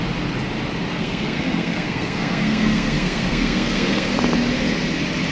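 Steady background noise: an even hiss over a low hum, with a couple of faint ticks about two-thirds of the way through.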